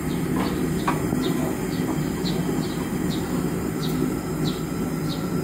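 Small birds chirping outside, short falling chirps repeating about once or twice a second, over a steady low rumble.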